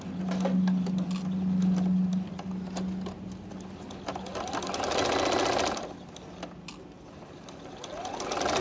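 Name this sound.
sewing machine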